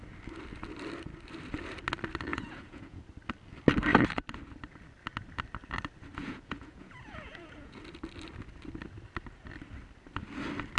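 Double-bladed paddles working an inflatable kayak: water splashing and dripping off the blades, with scattered clicks and knocks. The loudest knock or splash comes a little past three and a half seconds in.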